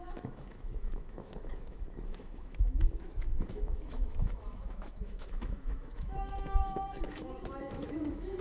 Schiltigheim, France - La cours de récréation - Part 2
Recorded by the children of Mermoz School in Strasbourg, using a parabolic reflector and Zoom H1 recorder, some children playing in the schoolyard afterschool.
28 January 2016, ~17:00